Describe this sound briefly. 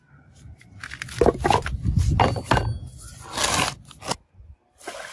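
Steel axe head handled on a wooden board: several sharp knocks and scrapes, some with a brief metallic ring.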